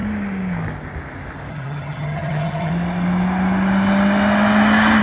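Volkswagen Saveiro pickup accelerating hard toward the listener. The engine note drops at a gear change about a second in, climbs steadily and grows louder as the pickup approaches, then drops again at the next shift near the end.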